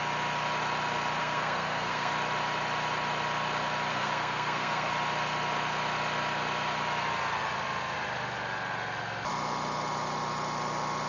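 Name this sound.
generator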